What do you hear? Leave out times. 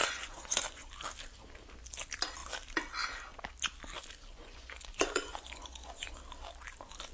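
Close-miked chewing and mouth sounds of eating fried rice-flour cake (bột chiên), with forks clicking against the ceramic plate.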